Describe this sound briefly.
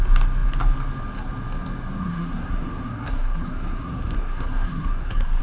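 Computer keyboard keystrokes and clicks, a scattering of irregular taps, over a faint steady high hum.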